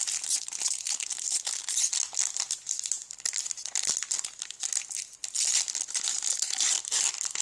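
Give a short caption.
Foil trading-card pack crinkling and tearing as it is peeled open by hand, a dense crackle of foil throughout.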